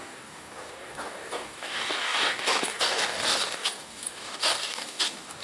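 Footsteps in snow: an uneven run of steps that starts about two seconds in, after a quieter stretch.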